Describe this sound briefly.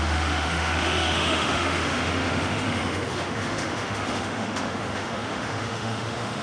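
Heavy diesel trucks and a coach bus passing one after another, engines running with a low drone and tyre noise. The drone changes pitch and strength as each vehicle comes and goes.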